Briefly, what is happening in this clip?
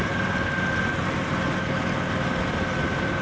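Cruiser motorcycle's engine running steadily at cruising speed, with wind rushing over the microphone.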